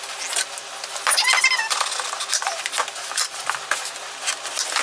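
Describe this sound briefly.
Scissors snipping and scraping along the packing tape on a cardboard box, with the tape tearing and peeling off in short squeals and irregular clicks and rustles of the cardboard.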